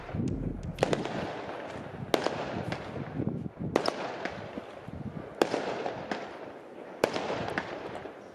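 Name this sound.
fireworks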